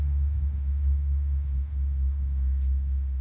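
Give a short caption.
A loud, steady low rumble, fluttering slightly in level throughout.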